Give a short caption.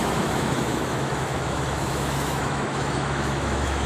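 Steady roar of traffic on a busy multi-lane motorway carrying mostly heavy trucks. Tyre noise and engines swell and ease as vehicles pass, over a constant low rumble.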